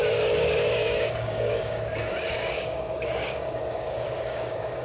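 Radio-controlled toy excavator working, its electric motors whirring as the boom and bucket move, over a steady whine and low hum; the loudest whir stops about a second in.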